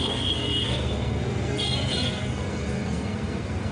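Steady low rumble of road traffic, with two short high toots in the first half, like distant vehicle horns.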